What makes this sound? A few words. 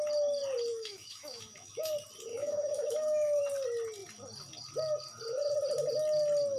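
dove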